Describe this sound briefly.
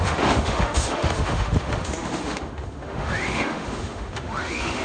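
Foresail cloth rustling and flapping as the old sail is unrolled from its roller furler and brought down onto the deck, with wind on the microphone.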